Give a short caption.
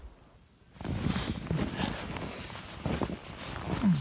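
Footsteps crunching in snow and handling noise.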